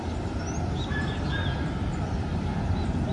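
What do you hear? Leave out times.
Wind buffeting the microphone as a storm front moves in, a steady low rumble.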